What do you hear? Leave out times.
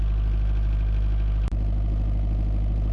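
20 kVA diesel generator set, converted to burn vegetable oil, running steadily with a deep, even hum.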